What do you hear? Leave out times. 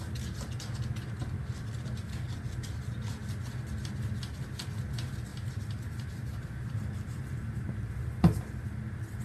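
Glue stick rubbed across a paper plate in many short scratchy strokes, over a steady low hum.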